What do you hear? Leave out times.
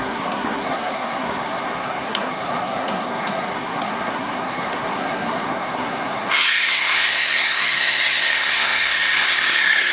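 Small 6-volt electric motor whining as it runs, switched by a home-made 27 MHz radio receiver during a signal test.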